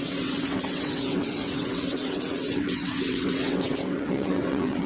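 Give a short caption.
Paint being sprayed onto a steel wheel.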